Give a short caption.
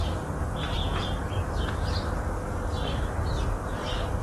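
Small birds chirping, many short high chirps coming thick and fast throughout, over a faint steady hum.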